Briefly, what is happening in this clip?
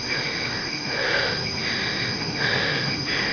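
Night insects chirring steadily at a low level.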